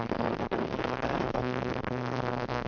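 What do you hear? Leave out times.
Onboard sound of a Durafly Tundra RC plane's electric motor and propeller: a steady drone over wind hiss.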